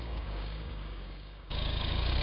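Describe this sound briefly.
Off-road 4x4 engines running and revving as they climb, heard in several short clips cut one after another, one of them a Suzuki Samurai.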